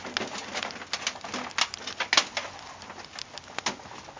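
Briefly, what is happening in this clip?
Wood campfire crackling with irregular sharp pops, mixed with rustling and light knocks as a titanium tent stove and its chimney pipe are handled and fitted into the canvas tent.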